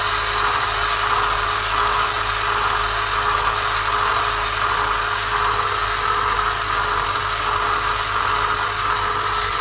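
Electric stirring saucepan's motor running steadily with a constant hum, its paddle turning through a thickened béchamel sauce.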